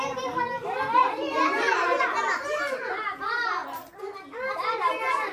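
A group of children chattering and calling out over one another, their high voices overlapping, with a brief lull a little past three and a half seconds in.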